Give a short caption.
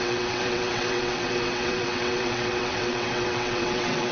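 Shop vacuum running with a steady hum, its hose held at the saw cut to draw off drywall dust.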